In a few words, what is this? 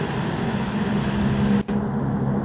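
engine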